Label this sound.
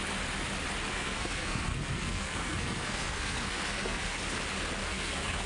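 boat engine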